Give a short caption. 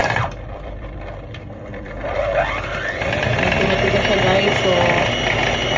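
Electric hand mixer running, its beaters churning chunks of stiff, hard cream cheese.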